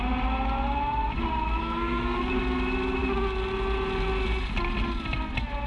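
Side-by-side UTV engine running under way on a dirt trail, its note rising and falling with a few abrupt pitch changes, over a heavy low rumble of wind and tyres on the mounted microphone. A couple of light knocks come near the end.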